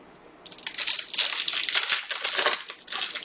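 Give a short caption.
A stack of trading cards being shuffled by hand, the cards sliding and slapping against each other in two long crackly stretches.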